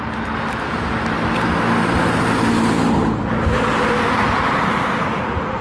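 A car passes by on the road: its tyre and engine noise swells to a peak about two and a half seconds in, then fades away.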